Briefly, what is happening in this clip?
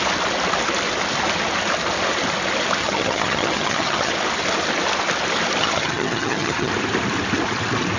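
A small snowmelt-fed mountain brook running steadily over rocks and little cascades, a continuous rush and splash of water.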